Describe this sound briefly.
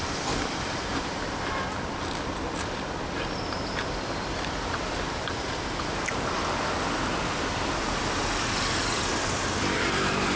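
Road traffic noise: a steady rumble of passing vehicles.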